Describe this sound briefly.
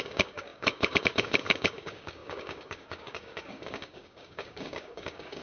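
Paintball markers firing in rapid strings.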